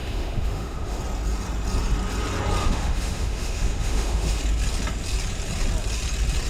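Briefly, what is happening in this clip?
Steady low wind rumble on the microphone while riding a bicycle.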